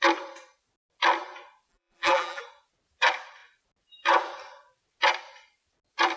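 Interval timer ticking, one sharp tick each second as the last seconds of a work period count down.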